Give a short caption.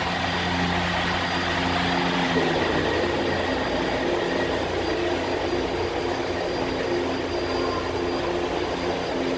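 Stationary metro train at a station platform: the steady hum of its onboard equipment, with short hisses of air.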